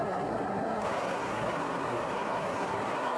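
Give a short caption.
Steady rushing noise of fast-flowing floodwater.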